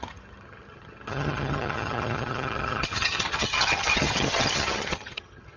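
Glass fluorescent light tubes cracking and crunching to pieces under a car tyre. A short spell of crackling comes at the start, then a low rumble, then a longer run of shattering and crunching from about three seconds in, lasting about two seconds.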